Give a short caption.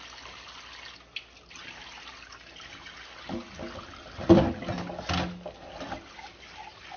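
Dishes being washed by hand in a stainless steel sink of soapy water: water splashing and pouring off a plastic food container handled with rubber gloves, with small clicks and drips.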